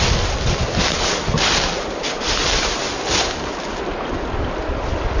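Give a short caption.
Footsteps swishing and crunching through dry grass and brush, several distinct steps over a steady rush of flowing river water, with wind rumbling on the microphone.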